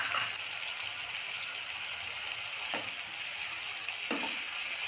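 Chopped tomato, onion and ginger-garlic paste sizzling in hot oil in a non-stick karahi, louder for a moment right at the start as the tomato lands in the oil. A spatula knocks and scrapes against the pan a few times in the second half.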